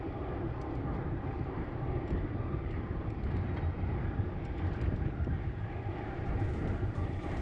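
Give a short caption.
Wind rumbling on an action camera's microphone while riding a mountain bike, steady and loud throughout, with faint tyre noise underneath.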